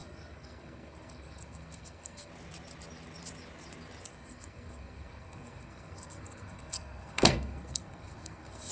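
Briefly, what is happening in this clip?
Red-handled metal shears snipping thin white card: faint, irregular snipping clicks.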